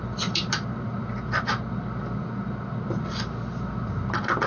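Small hard-plastic capsule-toy parts clicking and tapping as they are handled and fitted together: a few sharp clicks near the start, two more about one and a half seconds in, and a quick run of clicks near the end.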